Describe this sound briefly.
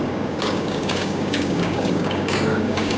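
Small grooming scissors snipping matted rabbit fur: irregular small metallic clicks over light rustling.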